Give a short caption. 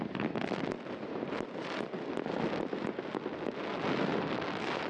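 Fireworks display: aerial shells bursting in a dense, irregular run of bangs over continuous crackling from glittering stars.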